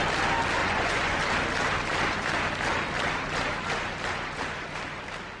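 Applause: a dense patter of clapping with an even pulse of about three claps a second, fading out to silence near the end.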